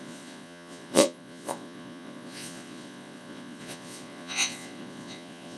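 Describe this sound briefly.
Champagne cork popping out of the bottle under a towel.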